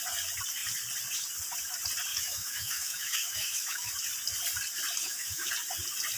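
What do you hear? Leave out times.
Water trickling and dripping from a mossy rock overhang into a shallow pool: a steady gurgle with a dense, irregular patter of small drips and splashes.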